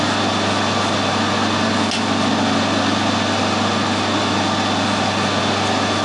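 Steady mechanical hum of a fan or motor in the workshop, with one sharp click about one and a half seconds in while a 4 mm die is worked by hand onto a stainless rod in the lathe.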